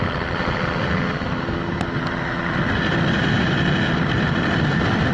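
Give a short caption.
Microlight aircraft engine and propeller droning steadily in flight, heard from inside the cockpit with wind rush.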